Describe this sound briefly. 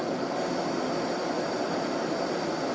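Steady cruise noise of a jet airliner heard from inside the cockpit: constant rushing airflow over the fuselage mixed with engine hum.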